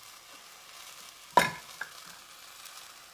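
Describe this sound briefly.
Metal food can being opened with a hand-held can opener.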